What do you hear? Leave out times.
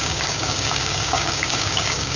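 Cumin, mustard seeds, dried red chillies and curry leaves sizzling with small crackles in a little hot oil over a low flame.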